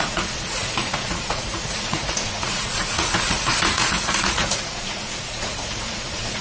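Hands patting and pressing finger millet (ragi) bhakri dough flat on a flour-dusted steel plate: scattered soft slaps, then a quick run of pats about two and a half to four and a half seconds in.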